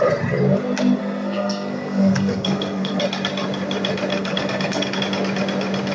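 Industrial sewing machine stitching leather, faint: a steady motor hum with a fast, light, even ticking of the needle.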